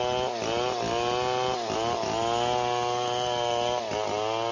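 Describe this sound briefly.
Large Stihl two-stroke chainsaw cutting through a felled log at high revs under load.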